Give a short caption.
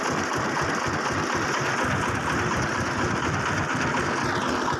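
Homemade farm truck's engine running steadily with a rapid, even clatter.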